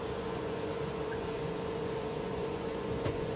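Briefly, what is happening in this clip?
CNC router at work on a board: the spindle whines at one steady pitch over the even rushing of the dust extraction, with a few sharp clicks scattered through.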